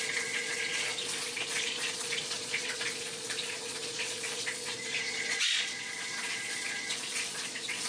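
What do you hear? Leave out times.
Steady sizzle of oil frying in a pan, over a steady hum.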